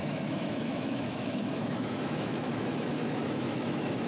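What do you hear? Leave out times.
Single-engine propeller plane's piston engine and propeller, heard from inside the cabin as a steady drone.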